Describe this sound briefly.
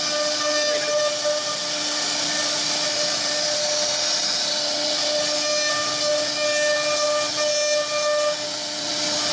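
CNC router spindle running at a steady high-pitched whine as its bit carves a relief pattern into a wooden board, with a hiss from the cutting.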